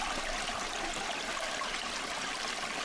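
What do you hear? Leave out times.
Steady flowing water like a stream or brook, an unbroken rushing and trickling bed of sound.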